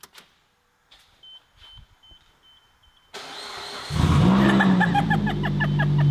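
A high steady beep, then the starter of a straight-piped 2009 Suzuki SX4 cranking and its 2.0-litre four-cylinder catching about four seconds in. It flares up and settles to a loud, steady high idle through the exhaust with the muffler and resonator deleted.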